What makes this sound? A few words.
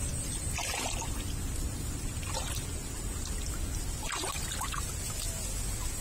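water splashing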